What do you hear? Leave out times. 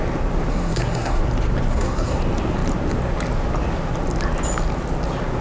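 Close-up eating sounds: fingers pulling apart yellow-spiced catfish and chewing, heard as scattered small clicks and crackles. Under them runs a steady low rumble.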